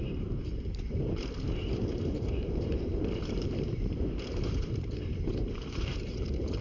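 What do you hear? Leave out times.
Downhill mountain bike ridden fast down a dirt trail: a heavy rumble of tyres and wind buffeting the helmet or chest camera, with scattered clattering from the bike and loose ground.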